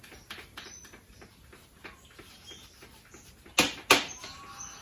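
Lever-action grease gun being pumped in quick strokes, a light click with each stroke, forcing grease through a spindle greaser toward the front spindle bearing of a Toyota Landcruiser. Two louder, sharper clicks come close together a little under four seconds in.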